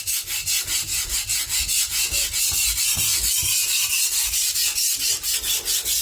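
Chinese cleaver's steel edge stroked quickly back and forth on a sharpening stone, an even, rhythmic scraping of several strokes a second. He is grinding a new low-angle edge bevel and working toward a burr.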